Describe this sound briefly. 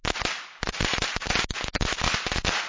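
A long strip of Black Cat firecrackers going off one after another in a dense, unbroken crackle of bangs, with a couple of brief lulls.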